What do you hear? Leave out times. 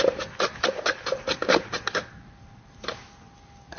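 Flat-blade screwdriver turning out the lid screws of a plastic gas-detector housing.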